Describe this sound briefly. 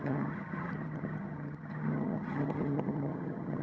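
2011 Subaru WRX's turbocharged 2.5-litre flat-four running through a Crawford Gymkhana aftermarket exhaust, revving up and falling back again and again as the car accelerates and lifts off through a run of bends.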